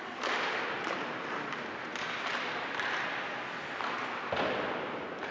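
Game noise from play: a string of sudden thuds and knocks, about half a dozen, over a steady noisy din.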